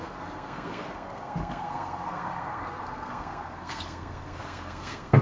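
A person climbing back through a hole in a wall: a steady rustle of movement and handling, with a single sharp knock against wood about five seconds in.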